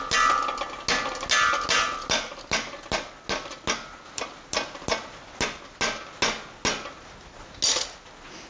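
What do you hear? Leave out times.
Hand hammer striking a red-hot steel bar clamped in a bench vise, bending it over the jaw into a 90-degree elbow.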